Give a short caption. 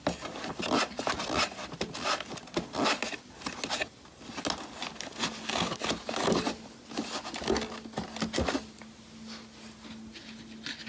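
Hands rubbing and handling the plastic body of an old Eureka Victory upright vacuum.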